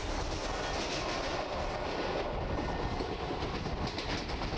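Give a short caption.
Indian Railways ICF passenger train heard from an open coach door: wheels clicking over the track with a few brief high squeals on the curve.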